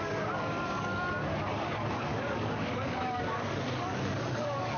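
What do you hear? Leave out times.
Engines of several banger racing cars running and revving together, their notes rising and falling, with noisy spectators talking close by.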